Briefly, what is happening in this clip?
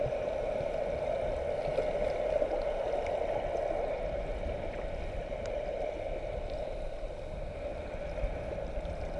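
Muffled underwater water noise heard through an action camera's housing below the surface, with a steady hum and uneven low rumbling.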